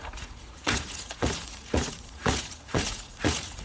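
Gloved hands patting and tamping loose potting soil down around a young tree in a plastic nursery pot: seven sharp pats, evenly spaced about two a second, starting about a second in.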